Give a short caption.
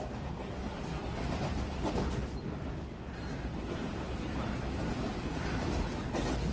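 Passenger train running at speed, heard from inside a carriage: a steady rumble of wheels on rails, with a clack now and then as the wheels cross rail joints.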